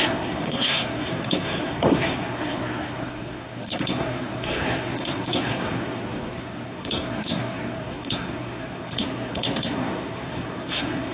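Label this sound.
computer mouse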